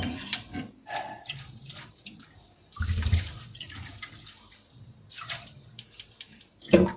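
Cooked spaghetti being drained and rinsed with cool water in a stainless mesh strainer: water splashing and pouring in two bursts, at the start and about halfway, with scattered small clicks between. Near the end, a knife cutting a green bell pepper on a plastic cutting board, a few sharp knocks.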